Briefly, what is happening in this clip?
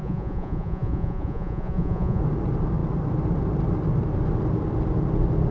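Car interior noise at highway speed.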